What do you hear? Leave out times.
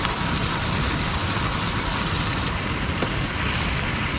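Onion and tomato gravy sizzling in a pan on a camping gas stove, a steady hiss.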